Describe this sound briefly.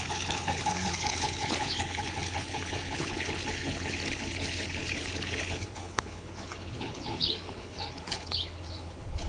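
Water poured from a metal pan through a funnel into a cloth-wrapped plastic jug.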